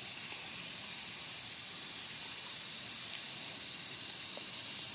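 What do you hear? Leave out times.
Steady high-pitched buzzing of a cicada chorus.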